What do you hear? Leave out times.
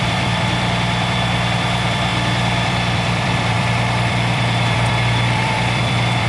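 Caterpillar C13 inline-six turbo diesel engine of a Freightliner M2 truck idling steadily.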